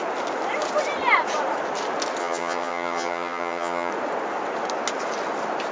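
Hands plaiting long green plant strips on the ground: scattered light clicks and rustles over a steady hiss. A short rising-and-falling call comes about a second in.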